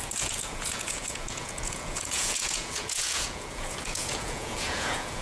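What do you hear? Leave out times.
Parchment paper crinkling and rustling in several short bursts as hands slide wedges of scone dough apart on a lined baking sheet.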